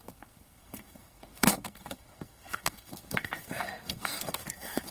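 Hands working the plastic wiring connector and harness on a car's blower motor resistor: one sharp plastic click about one and a half seconds in, then a run of small clicks and rattles.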